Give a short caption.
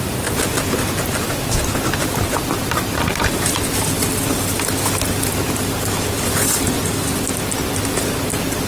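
Guinea pigs nibbling and tugging at cardboard toilet-roll chew toys: scattered soft clicks, taps and rustles of teeth on cardboard.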